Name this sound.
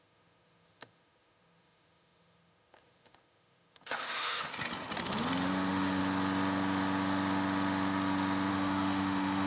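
lawn mower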